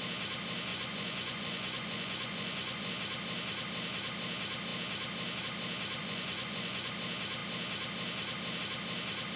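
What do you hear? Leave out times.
A steady droning hum with a high-pitched whine running through it, pulsing evenly and never changing.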